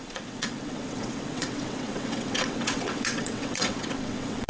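Light plastic clicks and taps, about ten at irregular intervals, as wall light-switch modules are snapped into a plastic switch frame, over a steady low hum. The sound drops out for an instant near the end.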